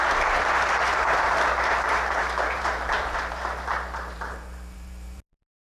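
Audience applause, many hands clapping, tapering off and then cut off abruptly near the end.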